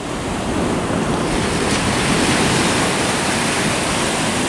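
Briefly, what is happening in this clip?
Baltic Sea surf: small waves breaking and washing up a sandy beach in a steady rush, with wind on the microphone.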